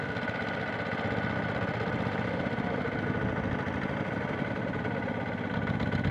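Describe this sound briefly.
Small single-cylinder diesel engines of two-wheel power tillers (Kubota RT155 type) running steadily under load as the machines plough flooded paddy mud on steel cage wheels, with a fast, even chugging.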